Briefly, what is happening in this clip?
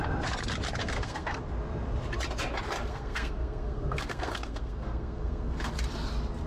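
Metal clattering and scraping: wire racks and loose scrap knocking against each other and the metal pickup bed as someone moves them and steps across it. The knocks come in irregular bunches over a steady low rumble.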